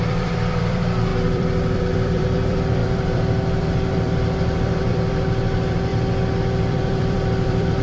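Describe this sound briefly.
Farm tractor's diesel engine running at a steady speed while pulling a planter, a low drone with a constant whine over it.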